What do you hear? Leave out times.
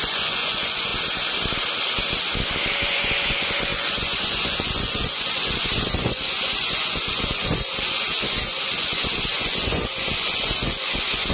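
Small high-speed electric rotary tool running steadily and cutting into wood with a hissing whine.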